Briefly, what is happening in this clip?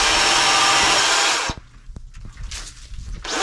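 Battery-powered chainsaw cutting a pine limb: a short cut, a pause.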